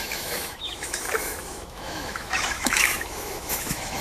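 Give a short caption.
Light splashing of water from a carp being played close in on a pole, with a few small clicks and knocks.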